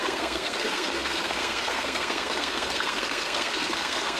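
Creek water running and trickling over rocks, a steady rushing sound.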